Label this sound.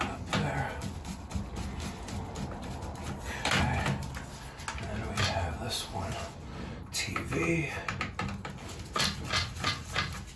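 screwdriver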